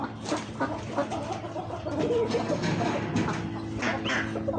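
Chickens clucking, with a cluster of short calls about four seconds in.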